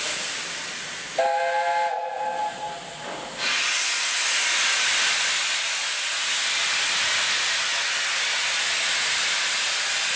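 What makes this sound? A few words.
steam locomotive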